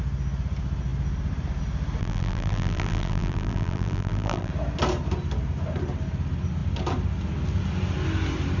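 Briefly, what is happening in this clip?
Steady low rumble of passing road traffic, with a few sharp clinks of stainless steel coffee pots and filter handles being handled.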